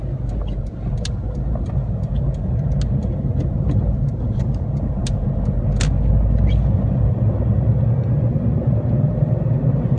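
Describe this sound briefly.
Car engine and road rumble heard from inside the cabin.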